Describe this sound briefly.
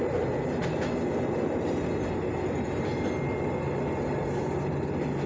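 Shigaraki Kohgen Railway SKR401 diesel railcar running along the line, heard from inside the car. A steady, loud running noise of the engine and of the wheels on the rails, with scattered short clicks.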